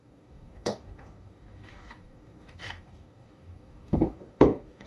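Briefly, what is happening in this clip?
Hammer blows on a steel punch, driving a roller pin out of an Arctic Cat reverse-cam roller secondary clutch held in a vise.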